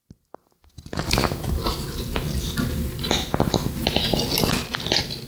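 Handling noise on the recording phone or camera as it is moved and zoomed: dense rubbing and rustling with many sharp clicks, starting about a second in and fading out near the end.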